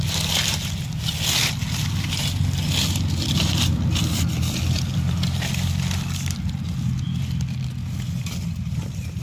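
Dry fallen leaves and twigs rustling and crackling as they are stepped through and pushed aside, with the busiest rustling in the first few seconds, over a steady low hum.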